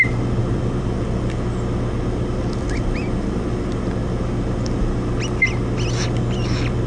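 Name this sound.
osprey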